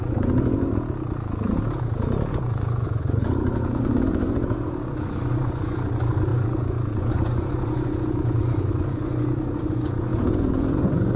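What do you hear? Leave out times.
A vehicle engine running at constantly changing revs, rising and falling, while being driven slowly over rough ground, with rattling and clattering from the vehicle.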